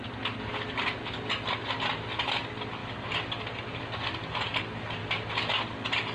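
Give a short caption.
A plastic 3x3 Rubik's cube is being twisted by hand, its layers making rapid, irregular clicking and rattling, with a few dull thumps.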